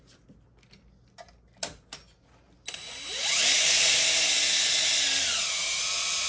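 A few small handling clicks, then about three seconds in a cordless drill starts, spins up and runs steadily as it bores a hole through metal. Its pitch drops a little partway through.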